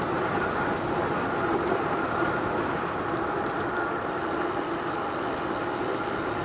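Steady rush of wind on the microphone mixed with tyre hum from an electric bike rolling fast on pavement, at about 21 to 24 mph.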